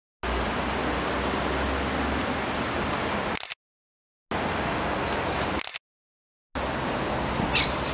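Steady outdoor city street noise, an even hiss with some low traffic rumble, heard in three stretches that cut off abruptly into dead silence between them.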